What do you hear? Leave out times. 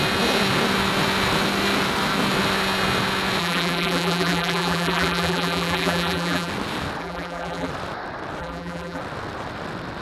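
HobbyKing Bixler's electric motor and propeller, heard through the onboard camera, droning at a steady pitch.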